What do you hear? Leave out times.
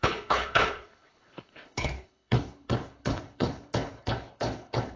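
Hammer blows on a metal bracket being beaten into shape at the workbench: a few quick strikes.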